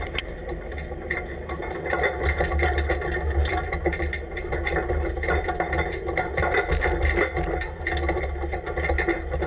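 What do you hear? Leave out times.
Off-road 4x4 truck's engine running at low speed, with a continuous rattling clatter from the truck and its tyres crawling over sand and gravel. Heard from a camera mounted low on the outside of the truck beside a front wheel.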